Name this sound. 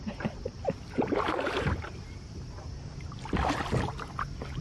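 water splash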